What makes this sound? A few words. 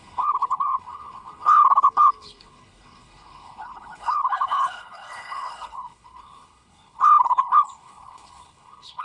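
zebra dove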